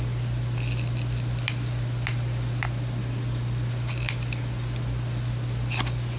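A string of short, sharp clicks at irregular intervals from a Zerostat anti-static pistol's piezo trigger being squeezed to discharge ions, over a steady low hum.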